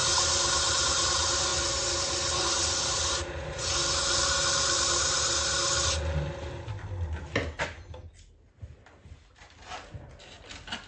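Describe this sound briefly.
A wood lathe turns a birch goblet while a gouge cuts briefly.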